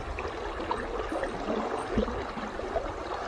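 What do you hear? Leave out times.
Shallow stream running steadily over a stony bed close by, the water's bubbling rush continuous and even.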